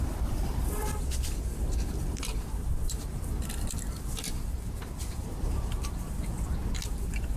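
Scattered small metallic clicks and rattles of a micro compound crossbow being handled by hand, the loudest about three seconds in, over a low steady rumble.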